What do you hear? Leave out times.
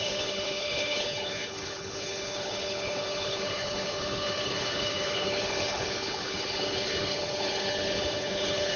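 FK-103ATC-A-DH CNC router's spindle whining steadily while its bit routes a wood door panel, with a continuous rasp of cutting.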